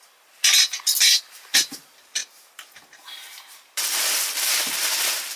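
A few short knocks and clicks as metal chair legs are handled, then steady crinkling of plastic packaging from about four seconds in.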